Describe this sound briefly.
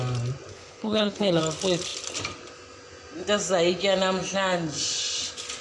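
Voices talking on and off.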